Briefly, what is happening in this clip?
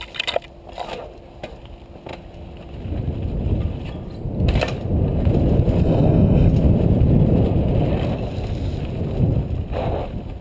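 Specialized Big Hit downhill mountain bike rolling fast down a dirt trail: tyres crunching over dirt and loose rock, with sharp knocks and rattles from the bike.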